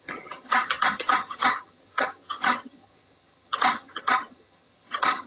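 A run of about ten sharp clicks at a computer, the kind made by pressing keys or a mouse button: several in quick succession in the first two seconds, then single clicks spaced further apart.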